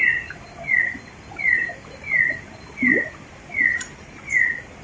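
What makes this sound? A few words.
animal call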